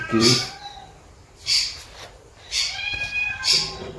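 A domestic cat meowing twice, briefly, the calls bending in pitch. Short hissing sounds come in between the meows.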